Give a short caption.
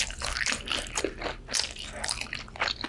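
Person biting and chewing crispy fried chicken wings, the fried coating crunching in irregular crackles.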